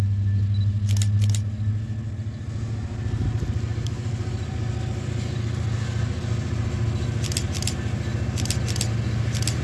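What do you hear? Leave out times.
Diesel locomotive's air horn sounding from an approaching train.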